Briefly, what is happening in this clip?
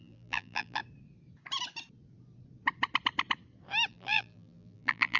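Common moorhen calling: short bursts of quick repeated call notes.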